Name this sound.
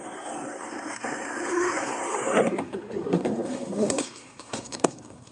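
skateboard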